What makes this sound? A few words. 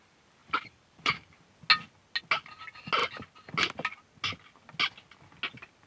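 human vocalization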